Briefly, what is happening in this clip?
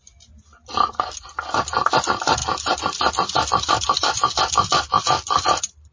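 Soaked mung dal being ground to a paste on a flat stone slab with a stone roller (sil-nora): rapid, rhythmic scraping strokes of stone on stone.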